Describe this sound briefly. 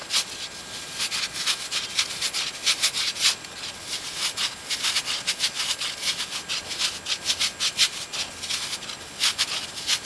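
A block of cheese being grated on a flat handheld metal grater.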